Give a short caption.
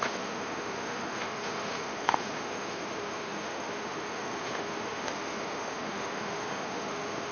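Steady, high-pitched chirring of crickets, with a few faint ticks and rustles from gloved hands digging through potting soil in a plastic container.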